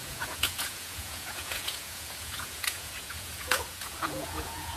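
Crisp snaps and crunches of leaves being torn off a head of cabbage, about half a dozen sharp cracks spaced unevenly.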